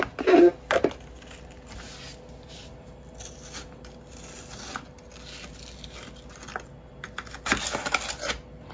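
Metal spoon scraping and clinking against frozen papaya chunks in a plastic container: a few short scrapes about half a second in, then quieter faint clicks, and a cluster of louder scrapes near the end.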